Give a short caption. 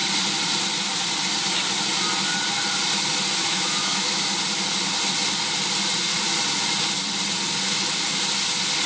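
GWR small Prairie 2-6-2 tank locomotive 5526 standing with a loud, steady hiss of escaping steam.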